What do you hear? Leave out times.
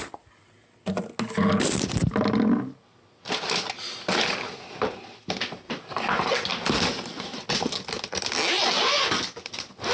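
Irregular rustling, clicks and knocks of things being handled and moved about close to the phone, with bursts of cloth-like rustling now and then.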